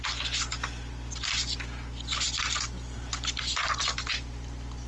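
Paper pages of a maintenance logbook being flipped and handled, crackling and rustling in about four short bursts, heard through a video call.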